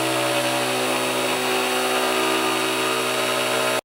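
The spindle motor of a CNC 3018 Pro router running steadily with an even hum as its engraving bit cuts a plastic plate. It cuts off abruptly to silence about four seconds in.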